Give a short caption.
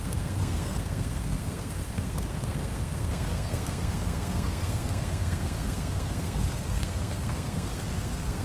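Steady rain falling on wet stone paving, puddles and leaves, with many small drop ticks.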